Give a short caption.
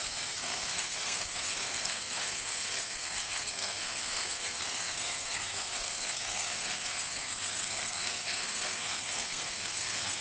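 Bobbin-carrier braiding machine running, its carriers circling and weaving thread and wire into a cord: a steady, high-pitched hiss-like whir at an even level.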